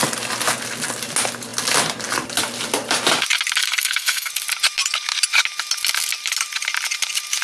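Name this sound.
bubble wrap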